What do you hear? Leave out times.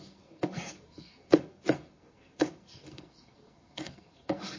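A kitchen knife slicing green peppers on a plastic cutting board.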